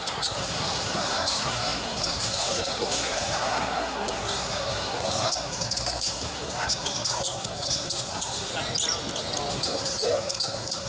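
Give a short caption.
Basketball bouncing on a hardwood gym floor as a player dribbles, a run of short sharp bounces, over the chatter of many voices echoing in a large gym.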